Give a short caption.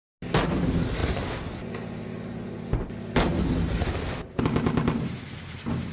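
Tank firing on a gunnery range.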